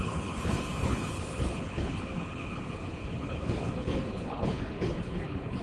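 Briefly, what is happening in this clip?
KORAIL Gyeongui–Jungang Line electric train pulling into the platform, heard through the platform screen doors: a steady rumble.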